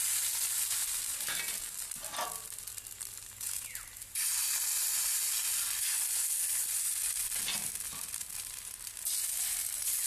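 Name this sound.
batter sizzling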